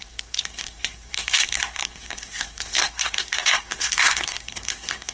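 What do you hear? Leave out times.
Foil wrapper of a 2013 Topps Strata football card pack being torn open and peeled back by hand.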